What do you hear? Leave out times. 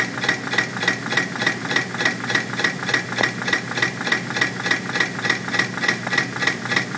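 American Stirling Company MM-5 coffee-cup Stirling engine running steadily on hot water.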